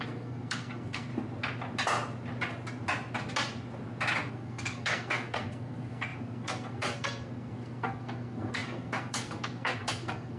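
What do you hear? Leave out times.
LG Mega Capacity clothes dryer running with a load of stuffed animals tumbling in its drum: a steady low hum under frequent, irregular knocks and clatters as the toys drop against the drum.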